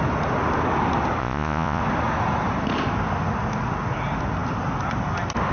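Steady outdoor background noise, a low rumble with hiss over it, and a few faint sharp clicks about five seconds in.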